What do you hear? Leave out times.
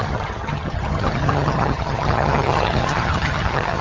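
Water rushing and splashing along the hull of a sail-driven kayak, swelling and easing, with wind buffeting the microphone.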